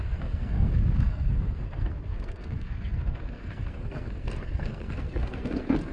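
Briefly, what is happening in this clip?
Wind buffeting the microphone of a mountain biker's camera on a fast downhill, a low rumble that swells and fades in gusts. Under it run the crunch of mountain bike tyres on loose, dusty, rocky dirt and scattered clicks and rattles from the bike over rocks.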